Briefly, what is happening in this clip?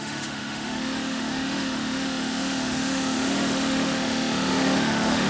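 Shovels scraping and gravel clattering as it is shovelled into a cart.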